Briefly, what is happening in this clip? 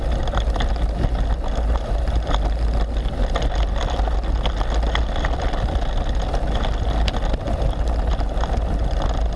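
Wind buffeting a bike-mounted action camera's microphone as a mountain bike rolls fast down a rough dirt-and-gravel trail, with a steady low rumble and many small clatters and rattles from the bike and tyres over the ground.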